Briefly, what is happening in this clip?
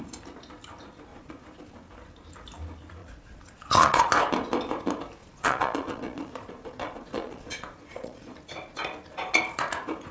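Dry white chalk crunching as it is bitten and chewed.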